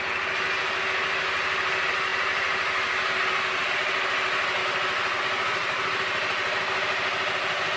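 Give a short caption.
2007 Aprilia Scarabeo 500 scooter's single-cylinder engine idling steadily, with no revving.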